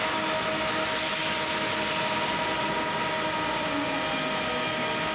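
Steady running noise of cooperage workshop machinery, with a constant hum under it. A single sharp click comes near the end.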